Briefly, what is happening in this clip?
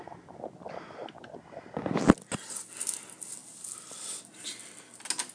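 Irregular rustling handling noise with a few short, sharp clicks.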